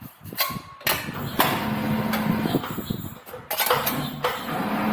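Sheet-metal rounding machine running in two spells with a steady motor hum, the sheet metal clanking and rattling as it is fed through the rolls.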